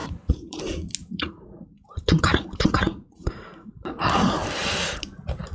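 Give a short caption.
Close-miked ASMR eating and handling sounds of a blue cream-filled macaron.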